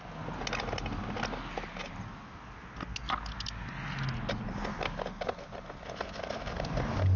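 Scattered clicks, taps and light metallic clinks of a chrome air-cleaner cover being fitted onto a Harley-Davidson Sportster and its centre fastener worked by hand.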